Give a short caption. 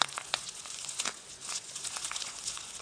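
A brush in its packaging being handled and crinkled: a dense, irregular crackle of packaging with many sharp clicks, going on without a pause.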